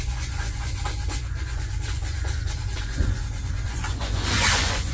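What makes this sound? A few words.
rubbing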